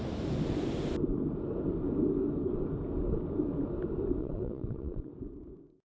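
Rushing water of a mountain stream, a steady noise that turns suddenly muffled about a second in and fades out to silence near the end.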